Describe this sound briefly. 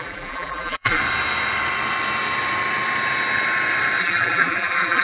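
HO-scale model train running on layout track: a steady whine from the locomotive motor and the wheels on the rails.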